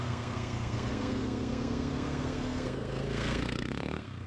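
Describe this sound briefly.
Husqvarna 701 Enduro's single-cylinder four-stroke engine running under load as the bike is ridden on a rough dirt track, its revs rising and falling with the throttle and gear changes.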